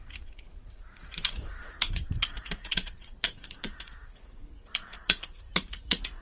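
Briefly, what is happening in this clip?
Irregular light clicks and taps, some sharp, coming in uneven clusters with faint rustling between them.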